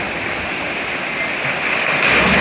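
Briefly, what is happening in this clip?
Small ocean waves breaking and washing up over a stony beach.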